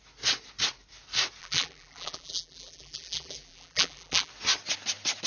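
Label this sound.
rubbing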